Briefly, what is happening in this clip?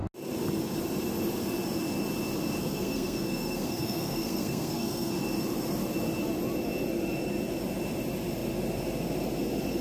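Loud, steady jet aircraft noise.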